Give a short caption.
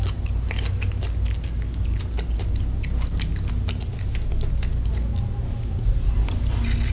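Close-miked mouth sounds of drinking through a straw from a plastic bottle: irregular small wet clicks and swallows over a low steady hum.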